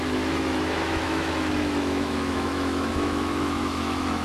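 Keith Black Chrysler Hemi V8 in a two-wheel-drive super modified pulling truck running hard under load, its pitch slowly sinking as the RPMs drop. The engine has gone sour, with one cylinder on the right bank spewing raw alcohol.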